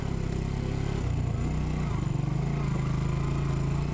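Motorcycle engine running steadily, its pitch dipping slightly and settling a little lower about one and a half seconds in.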